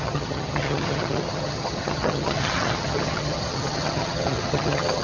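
Water lapping and a few light knocks around a small paddled boat, over a steady low hum.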